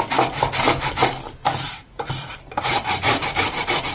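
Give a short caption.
Peeled raw potato being grated on a stainless-steel perforated grater.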